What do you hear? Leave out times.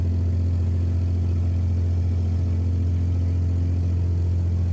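A loud, steady low drone of a running engine.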